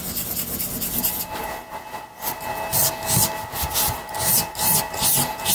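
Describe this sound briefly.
Kiridashi's 52100 steel blade being sharpened by hand on a wet whetstone.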